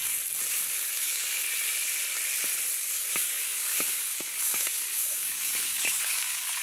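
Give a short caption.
Pieces of snake sizzling as they fry in a large steel wok, a steady hiss with small pops and crackles.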